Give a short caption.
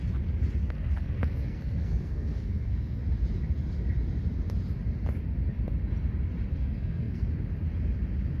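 Kansas City Southern diesel locomotive rumbling steadily as it approaches slowly along a yard track, a low engine rumble with a few faint clicks.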